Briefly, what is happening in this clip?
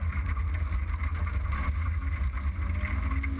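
A car driving across a rough, rutted field: a steady low rumble of engine and tyres, with the engine note rising and falling a little at times.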